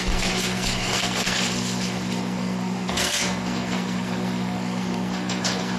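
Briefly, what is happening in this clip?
A metal fork clinking and scraping against an enamel frying pan as fritters are turned and lifted out of shallow oil, making a scatter of sharp clicks and short clatters.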